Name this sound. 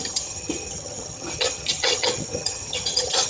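ball bearings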